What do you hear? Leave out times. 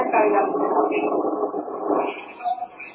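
Speech only: a voice talking in a small room.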